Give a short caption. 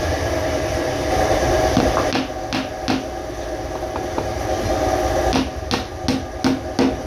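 A hammer driving a small nail into a laminated wooden panel.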